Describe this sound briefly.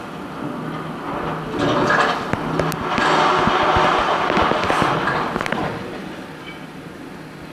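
Caterpillar hydraulic excavator demolishing a building: engine and hydraulics running steadily while debris crunches and clatters in waves.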